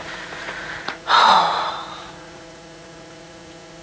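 A person's sudden loud breath, a sigh, heard close on a clip-on microphone; it comes about a second in and trails off over about a second, falling in pitch.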